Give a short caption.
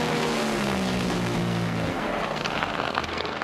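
Racing drag boats' engines running flat out during a run, a loud continuous noise with the engine note falling slightly in pitch as a boat passes.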